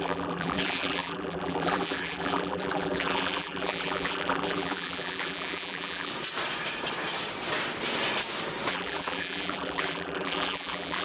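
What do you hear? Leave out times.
Full automatic wire mesh panel welding machine running: rapid, repeated metallic clanks and clinks as the wires are fed and welded, over a steady machine noise.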